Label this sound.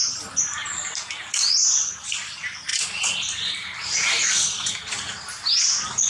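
bird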